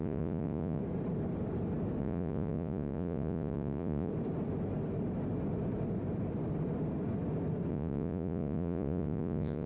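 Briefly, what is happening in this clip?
Steady cabin noise inside a Boeing 777 airliner: an even rush of engine and airflow noise that holds at one level.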